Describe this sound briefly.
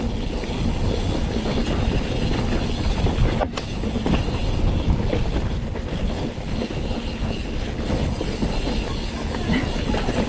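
Mountain bike ridden downhill on a rough dirt trail: a continuous rumble and rattle of tyres and bike.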